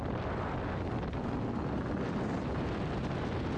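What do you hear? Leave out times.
Motorcycle engine and wind rushing over the microphone while riding at speed, loud and steady.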